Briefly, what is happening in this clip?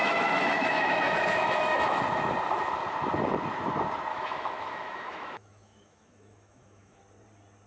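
Green-and-cream EMU suburban electric train passing close by at speed, its coaches rattling and its wheels clattering over the rails, with high wavering tones above the rumble.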